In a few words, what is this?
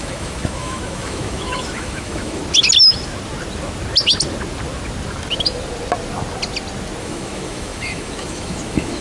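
songbird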